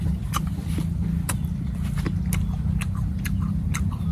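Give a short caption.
A person biting and chewing crisp raw fruit slices close to the microphone: many short wet crunches and clicks over a steady low rumble.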